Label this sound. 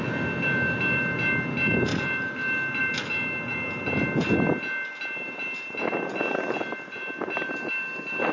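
freight train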